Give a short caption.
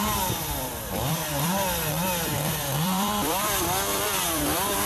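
Handheld two-stroke chainsaw cutting fallen tree branches. The engine pitch rises and falls again and again as the throttle is worked and the chain bites into the wood.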